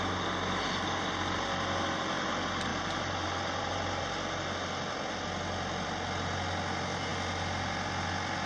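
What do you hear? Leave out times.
Log truck's engine running steadily under load while its knuckleboom loader works the grapple.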